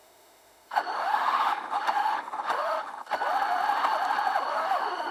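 WLtoys 10428 RC truck's electric motor and gears whining as it drives off about half a second in, the pitch rising and falling with the throttle and dropping away briefly twice. Before it moves, only a faint steady hum.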